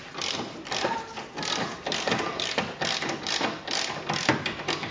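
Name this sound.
ratchet wrench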